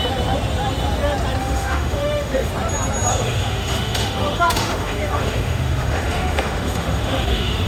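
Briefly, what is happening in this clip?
Busy street ambience: indistinct voices talking over a steady low traffic rumble.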